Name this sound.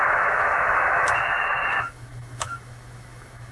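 radio static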